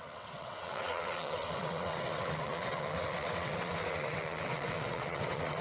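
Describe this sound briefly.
Calgary CTrain light-rail trains passing along the track.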